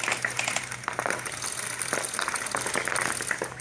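Gel ball blasters firing in an irregular scatter of short, sharp pops, several a second.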